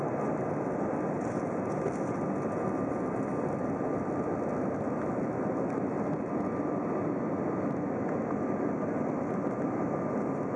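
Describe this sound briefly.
Jet engines and rushing airflow heard inside an Airbus A320's cabin during the climb just after takeoff.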